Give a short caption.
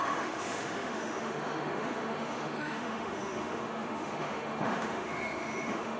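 Factory assembly-floor noise: a steady hum of machinery with faint steady tones.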